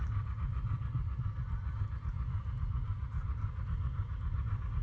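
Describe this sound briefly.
Freight cars of a long HO-scale model train rolling past close by: a steady rumble of wheels on track, with a few brief squeals.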